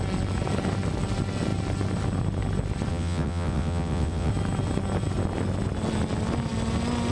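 Quadcopter drone's motors and propellers whirring steadily in hover, heard close from the drone's own camera, with a tone that rises slightly near the end.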